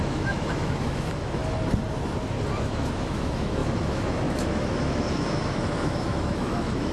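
Caterpillar C13 ACERT diesel engine of a NABI 40-SFW transit bus running, heard from the rear seats inside the cabin as a steady low rumble, its exhaust sounding almost as if the muffler had a hole. A sharp click about one and a half seconds in.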